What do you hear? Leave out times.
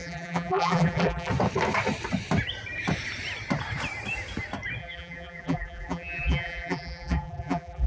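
Small birds chirping and singing over a faint steady background hiss.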